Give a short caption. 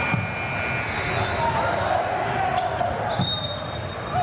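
Basketball bouncing and dribbling on a hardwood court in a large, echoing gym, with steady chatter and calls from players and spectators.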